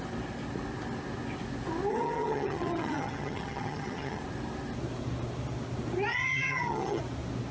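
Domestic cat meowing twice: a softer meow about one and a half seconds in, then a louder, higher-pitched meow about four seconds later.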